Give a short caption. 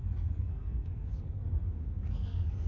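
Steady low rumble of a car's engine and tyres heard from inside the cabin as it drives slowly.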